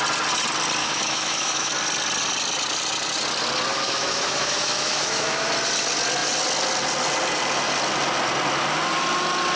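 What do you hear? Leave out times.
Diesel engines of farm machinery, a straddle tractor and a telehandler, running steadily; the engine note shifts to a new pitch a few times.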